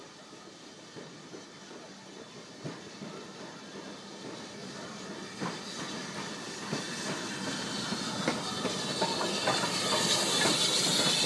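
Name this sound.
steam train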